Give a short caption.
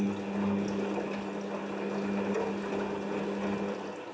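Daewoo DWD-FT1013 front-loading washing machine tumbling its load in the rinse.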